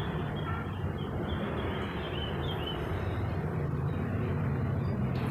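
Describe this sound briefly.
Steady low electrical hum from the plugged-in step-down transformer, with faint quick chirps of a small bird repeating in the background.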